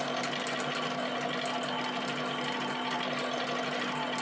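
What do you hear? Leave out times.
HP 7585B pen plotter drawing dots: the pen tapping rapidly and continuously on the paper over the steady hum of its drive motors.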